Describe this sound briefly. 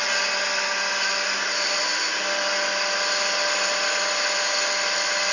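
Large electric scale RC model helicopter (Vario SA-341/342 Gazelle) running its rotor.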